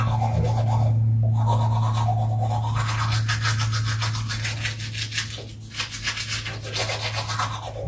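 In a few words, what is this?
toothbrush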